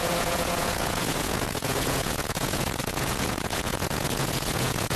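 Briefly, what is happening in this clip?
Onboard sound of a Lambretta race scooter's two-stroke engine at racing speed.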